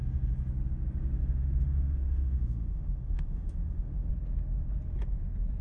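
Steady low rumble of a car driving on the road, heard from inside the cabin, with a few short knocks in the second half.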